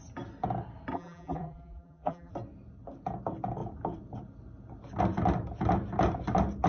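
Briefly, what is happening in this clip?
A slotted spatula knocking and pressing against a frying pan as an egg omelette is worked.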